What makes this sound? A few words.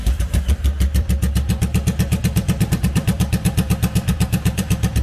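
motorcycle exhaust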